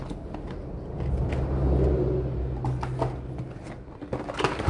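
Plastic lure packaging being handled, with a string of small clicks and rustles that grows busiest near the end, over a low hum that swells in the middle.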